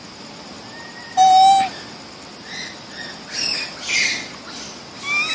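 Animal calls: one loud, steady call lasting about half a second, about a second in, then several fainter, higher chirps that rise and fall in pitch.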